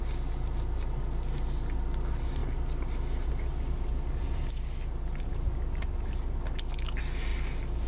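A person chewing a mouthful of soft, cream-filled eclair, with small wet mouth clicks and smacks, over a steady low hum inside a car.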